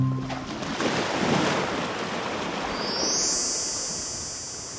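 Ocean surf washing onto a beach: a wave swells up to a peak about three and a half seconds in and slowly draws back. A faint high shimmer comes in over it about three seconds in.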